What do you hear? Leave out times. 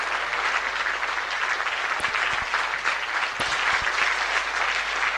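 Audience applauding at a curtain call, a dense, steady clapping.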